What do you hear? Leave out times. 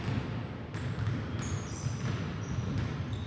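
Basketball game play in a gym: a ball bouncing on the hardwood floor amid repeated short knocks, with brief high squeaks scattered throughout, typical of sneakers on the court.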